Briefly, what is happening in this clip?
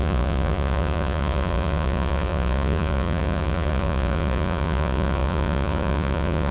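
A fishing boat's engine running steadily with a deep, even drone.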